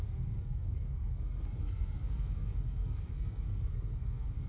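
Ford F450 Power Stroke diesel truck running at low speed, a steady low rumble heard from inside the cab.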